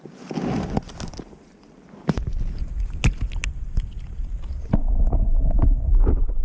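Water sloshing and splashing against the camera as a small pike is released by hand at the river's edge: a loud low rumble with many sharp knocks and splashes, which cuts off suddenly near the end.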